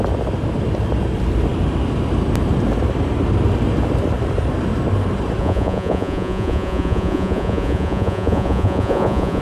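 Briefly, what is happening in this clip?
Road and wind noise inside a moving car's cabin: a steady low rumble.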